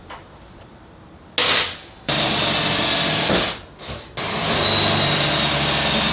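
A handheld electric drill with a step bit drilling 18-gauge sheet steel: one sharp knock, then the motor runs steadily with a faint high whine, stops briefly about three and a half seconds in, and runs again.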